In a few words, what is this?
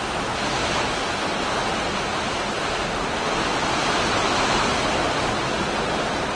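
rain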